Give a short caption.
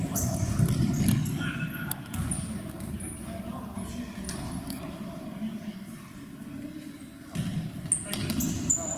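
Indoor futsal play in a large echoing sports hall: trainers squeaking on the hard floor, the ball being kicked with sharp knocks a few times, and players shouting indistinctly.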